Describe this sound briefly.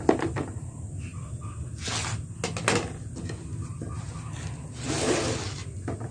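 Kitchen knife slicing a block of tempeh.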